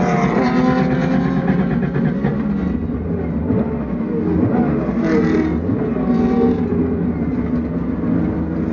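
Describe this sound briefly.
A 1967 Porsche 911S's air-cooled flat-six idling steadily, heard from inside the cabin.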